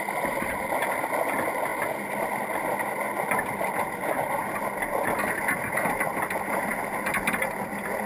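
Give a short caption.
Underwater sound picked up by a camera inside a crab pot on the sea floor: a steady rushing hiss with scattered sharp clicks and ticks.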